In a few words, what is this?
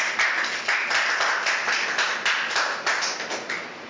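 cocktail shaker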